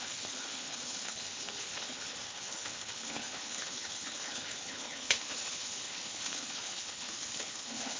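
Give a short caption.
Beef burger patties and thin slices of hard salami sizzling on a gas grill's grates: a steady hiss.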